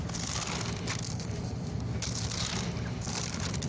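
Bible pages rustling and turning close to a microphone, in irregular crinkly bursts, over a low steady hum.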